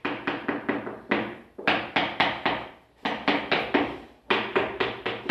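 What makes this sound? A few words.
floor tile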